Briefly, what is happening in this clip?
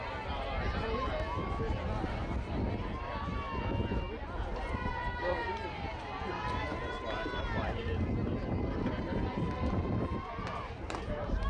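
Many voices at once from softball players and spectators calling and cheering, none clear as words, over a steady low rumble of wind on the microphone.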